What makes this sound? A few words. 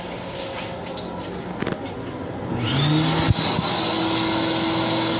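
toilet flush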